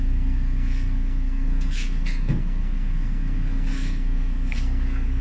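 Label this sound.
car engine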